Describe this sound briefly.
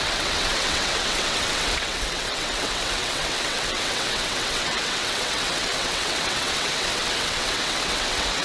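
Steady rush of water from Mossbrae Falls, many thin streams spilling down a mossy cliff into a rocky river.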